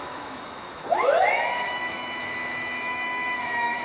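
Linde N20 Li electric pallet truck's hydraulic lift motor starting about a second in with a rising whine. It settles into a steady whine as the forks lift.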